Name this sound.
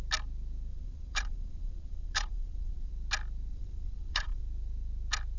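clock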